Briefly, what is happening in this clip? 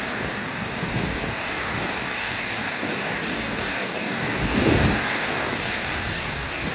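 Very heavy rain hissing steadily, about 50 mm an hour.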